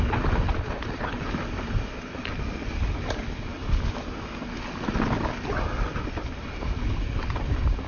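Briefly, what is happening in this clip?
Mountain bike rolling fast down a dirt forest trail: steady low rumble and rattle from the tyres and bike, with heavy wind buffeting on the handlebar camera's microphone.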